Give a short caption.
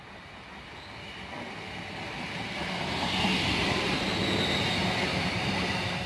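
A Hitachi Class 800 IEP train passing through a station at speed.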